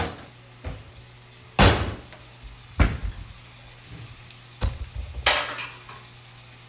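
Kitchen clatter: about five sharp knocks and bangs of cookware and cupboards being handled, the loudest two about two and three seconds in.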